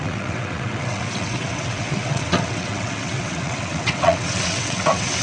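Carrots and shallots frying in a nonstick wok under a steady hiss, with a few knocks as a wooden spatula stirs them against the pan. The sizzle grows brighter near the end.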